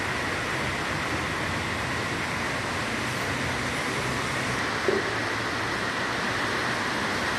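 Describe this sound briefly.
São Paulo Metro electric train pulling away and accelerating.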